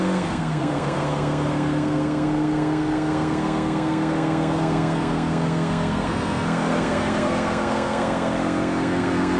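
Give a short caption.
BMW E30 M3's S14 four-cylinder engine heard from inside the cabin at racing speed, running high revs.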